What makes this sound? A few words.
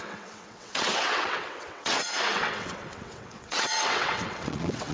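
gunshot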